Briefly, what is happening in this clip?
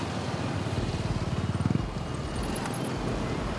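A pack of motorcycles setting off together, engines running in a steady mass of engine noise.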